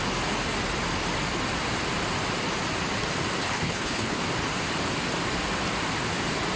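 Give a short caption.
Shallow mountain river rushing steadily over and around boulders, a constant even roar of water.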